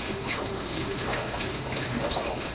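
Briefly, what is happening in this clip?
Eastern box turtle munching on lettuce: a run of irregular, crisp crackles and clicks as it bites and chews, over a faint steady hum.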